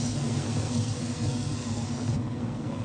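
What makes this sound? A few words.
deep frying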